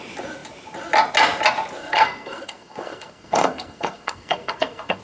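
Hydraulic shop press pressing a bevel gear down onto its shaft in an outboard lower unit, with scattered metallic clicks and a quicker run of ticks in the second half as the press works and the gear is driven into place.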